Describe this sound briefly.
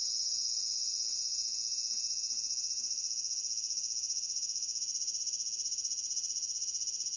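A cicada singing.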